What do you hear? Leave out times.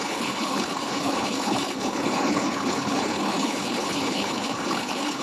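Drill press motor running steadily while a small drill cuts a 1/16-inch cross hole through a free-cutting mild steel (EN1A) axle.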